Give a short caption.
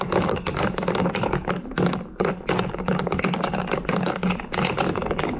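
Metal spoon stirring coffee in a glass, clinking rapidly and continuously against the glass.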